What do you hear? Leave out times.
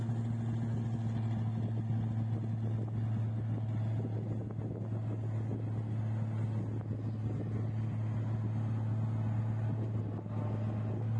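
Diesel engine of a rice combine harvester running at steady speed, a constant low drone.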